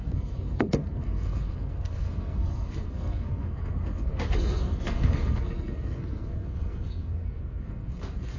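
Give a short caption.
Street traffic noise: a steady deep rumble of passing road vehicles.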